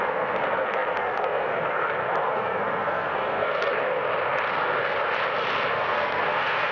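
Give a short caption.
McDonnell Douglas F-15E Strike Eagle twin jet engines at full afterburner during takeoff.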